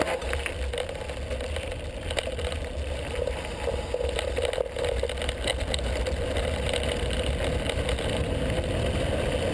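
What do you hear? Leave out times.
Mountain bike rolling fast over a gravel track: a steady rush of wind on the microphone and tyre rumble, with frequent small rattles and knocks from the bike as it runs over stones.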